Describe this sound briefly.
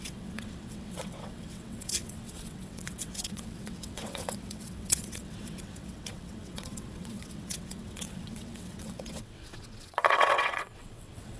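Walnut shells being broken apart by hand to free the kernels.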